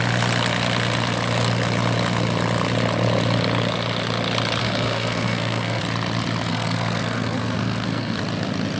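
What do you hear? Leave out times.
P-51 Mustang's Merlin V-12 engine idling on the ground at close range.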